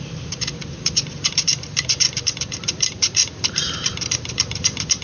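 Utility knife blade scraping the copper trace of a remote control's circuit board bare: a fast, irregular run of short scratches starting about half a second in. The trace is being cleaned because it gives only a partial continuity reading.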